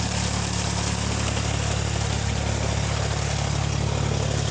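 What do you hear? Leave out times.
Tractor engine running steadily at a constant speed, driving a generator: an even engine drone with no change in pace.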